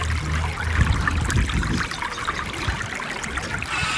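Water trickling and lapping, an even, irregular wash of small splashy ticks, with a low hum underneath for about the first second.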